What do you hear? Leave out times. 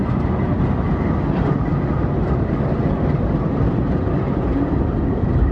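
Canadian Pacific diesel freight locomotives approaching and passing close below, their engines' rumble building to a loud, steady level.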